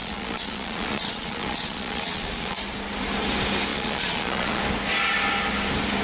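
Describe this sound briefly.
Toy filling line (BC560 stuffing machine with BC502-3) running.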